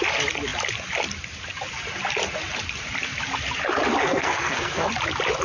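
Water splashing and trickling with small knocks, as muddy water is sloshed and poured out. Indistinct voices join from about four seconds in.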